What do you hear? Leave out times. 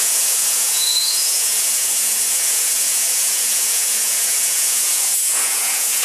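Brother Speedio S1000X1 CNC machining center cutting an aluminum casting under flood coolant: a steady hiss of coolant spray over a low hum, with whining cutting tones from the boring, drilling and milling passes.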